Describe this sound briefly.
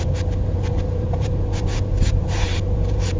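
Paintbrush scrubbing oil paint onto sketchbook paper in runs of short strokes, with pauses between, over a steady low hum.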